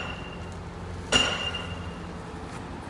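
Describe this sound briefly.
MCI 9 coach's diesel engine running steadily as the bus pulls slowly toward the shop.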